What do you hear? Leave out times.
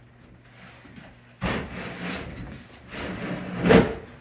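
Quartz countertop corner piece being set down and shifted into place on kitchen base cabinets: irregular knocks and bumps with scraping and rubbing as the slab is slid.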